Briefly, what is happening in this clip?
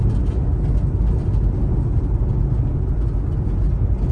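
Car driving along at speed: a steady low rumble of tyres on the road and engine, with no change in pace.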